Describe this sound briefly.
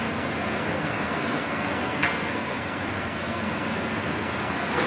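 Steady background hum with a few sharp knocks.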